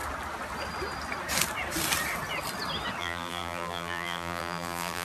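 Small birds chirping repeatedly over a steady rush of river water, with a couple of short clicks about one and a half seconds in.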